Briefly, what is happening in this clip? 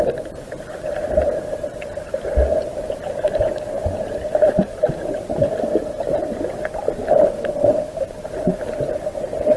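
Muffled underwater sound heard through an action camera's waterproof housing during a breath-hold dive: a steady hum with irregular low thuds and knocks.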